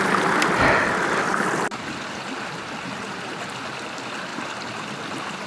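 Creek water flowing over rocks, a steady rush. It drops abruptly to a quieter level about one and a half seconds in.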